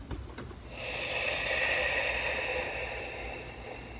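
A faint, long hissing breath that swells about a second in and fades near the end, after a few light ticks.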